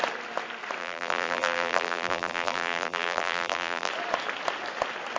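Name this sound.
audience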